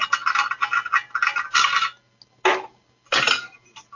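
Aluminium mounting-system parts clinking and clicking as they are handled and fitted together for about two seconds, then two single knocks.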